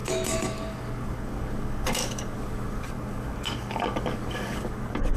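Light clinks and taps of a sliding measuring spoon against a glass spice jar and a stainless mixing bowl while cinnamon is spooned into flour. A quick cluster of three sharp, briefly ringing clinks about half a second in, then scattered softer taps and a short rustle near the end.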